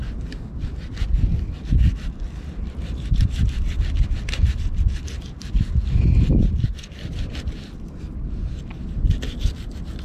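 Knife blade scraping and rasping along a fish's body in short repeated strokes as the fish is cleaned on a rock. A few dull knocks come from handling it, the loudest about six seconds in.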